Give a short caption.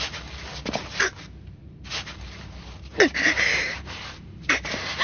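A boy's voice straining with effort: about five grunts and gasps through gritted teeth.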